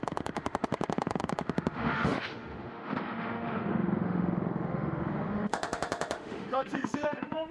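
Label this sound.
machine gun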